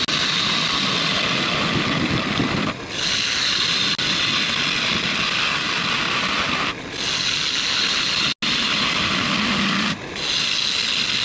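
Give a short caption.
A gouge cutting into the inside of a spinning ash bowl on a wood lathe, with a steady hissing rasp as shavings come off.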